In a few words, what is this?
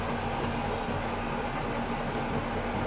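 chopsticks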